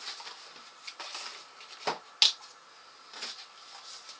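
Small white cardboard accessory boxes being handled and set down on a table: light rustling and scraping, with two sharp taps a little after two seconds in, the second the loudest.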